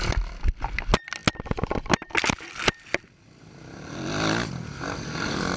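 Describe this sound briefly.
Motocross bike engine revving and easing off as it races around a dirt track, heard from the bike itself with heavy wind noise on the microphone.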